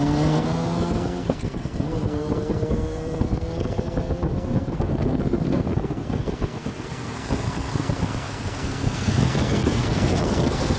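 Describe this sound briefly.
Sportbike engines revving and accelerating past, the pitch climbing through the gears several times over steady engine and road noise.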